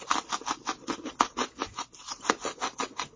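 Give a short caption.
Charcoal being bitten and chewed close to the microphone: a dense, rapid run of crisp cracks and crunches.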